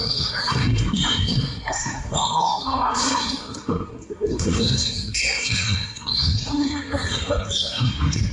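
Basketball game on a hardwood gym floor: the ball bouncing as it is dribbled, and sneakers squeaking in many short, high chirps as players run and cut, with voices around the gym.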